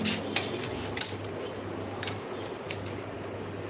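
Scattered light clicks and ticks, a few sharp ones clustered at the start and about half a second in, over a steady low hum.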